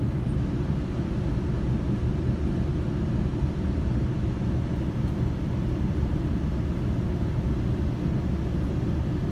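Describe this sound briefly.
Steady low rumble of a GO Transit commuter train coach running at speed, heard from inside the passenger cabin.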